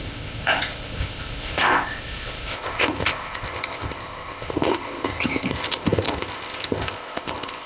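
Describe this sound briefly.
Kitchen work sounds: scattered light clicks and knocks of a knife and utensils.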